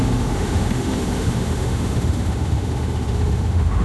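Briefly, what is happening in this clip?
Dune buggy engine running while the buggy drives over a sandy trail.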